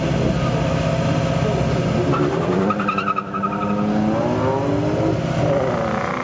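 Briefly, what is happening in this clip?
Turbodiesel pickup trucks at a drag-strip start line, engines running loud.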